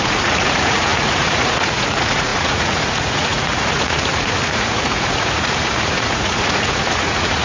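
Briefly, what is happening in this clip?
Steady rain falling, a dense patter of individual drops, swelling slightly a couple of times.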